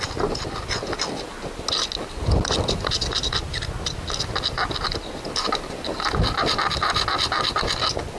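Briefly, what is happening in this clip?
Small screwdriver scraping carbon buildup from the armature end of a Johnson 90 hp outboard's electric starter motor, in four or five bouts of scratching.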